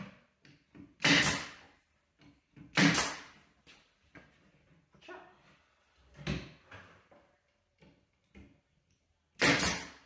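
Nail gun firing nails into a plywood cabinet box: four loud, sharp shots spaced one to three seconds apart, with small knocks and clicks between them as the tool is moved along the box.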